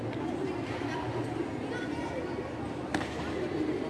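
Murmur of many people talking at once, echoing in a large hall, with no clear words. One sharp slap about three seconds in.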